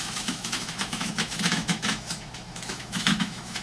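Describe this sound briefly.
Adhesive tape being peeled off carbon-fibre fabric: faint, irregular ripping and crinkling in short bursts with brief pauses between.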